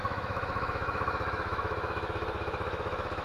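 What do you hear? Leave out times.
Lifan single-cylinder four-stroke engine, newly swapped into a 1980 Honda CT110 Trail 110, idling steadily.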